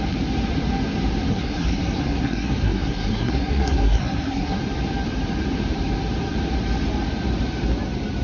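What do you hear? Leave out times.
Cabin noise inside an Airbus A321 rolling onto the runway at taxi power: a steady low rumble with a few faint steady whining engine tones running through it.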